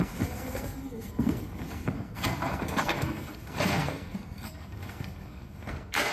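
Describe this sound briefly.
Irregular knocks, clanks and thuds of scrap metal, wood and other junk being tossed onto and shifted about in a heap.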